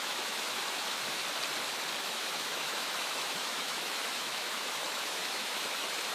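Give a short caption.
Shallow mountain stream rushing over rocks, a steady hiss of running water.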